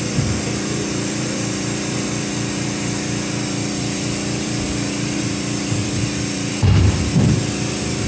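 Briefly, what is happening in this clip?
Compressed air hissing steadily from a texture hopper gun spraying popcorn ceiling texture.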